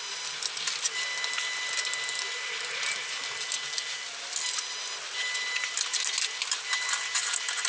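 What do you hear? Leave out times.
Small plastic clicks and rattles as the body shell of a Bachmann Class 37 model diesel locomotive is worked loose and lifted off its chassis.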